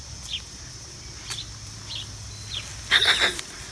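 Mostly near silence, broken by a few faint short chirps and, about three seconds in, one brief louder call from a chicken.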